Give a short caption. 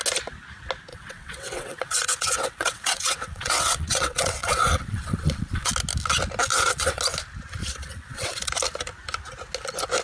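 A knife sawing and scraping through a plastic bottle in quick, irregular strokes.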